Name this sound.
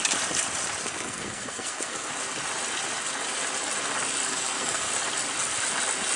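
water and wind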